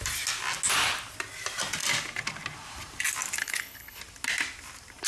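Handling sounds of a smartphone and its back cover being fitted: an irregular series of taps, clicks and short rubbing scrapes as the cover is set on the frame and pressed down by hand.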